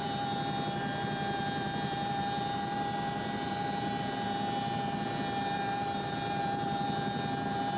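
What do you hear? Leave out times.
Steady cabin noise inside a CH-47 Chinook helicopter in flight: the drone of its engines and rotor drive with a constant high whine.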